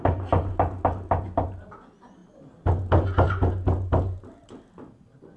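Hard knocking on wood, two quick runs of about seven knocks each at roughly four knocks a second, with a pause between them.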